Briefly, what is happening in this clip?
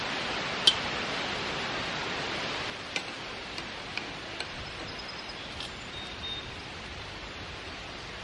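Metal hand tools clicking and clinking on the rusty pipe and float rod of a boiler water-level control as it is taken apart.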